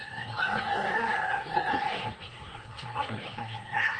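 Chickens calling: a rooster crows, one long call starting about half a second in and lasting nearly two seconds, and another long call starts near the end. Rapid high chirping runs under the first second.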